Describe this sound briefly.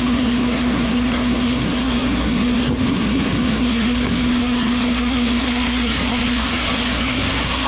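Ariel Atom 2's Honda four-cylinder engine idling steadily at an even pitch.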